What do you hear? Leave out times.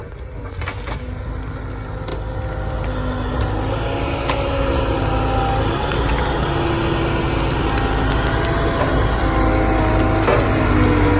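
Liebherr wheeled excavator running beside a burning pile of green brush.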